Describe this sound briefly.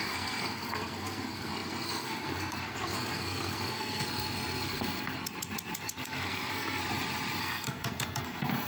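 Hammer blows ringing on metal as parts are driven into a cast-iron donkey water pump body with a hammer and brass drift: single knocks.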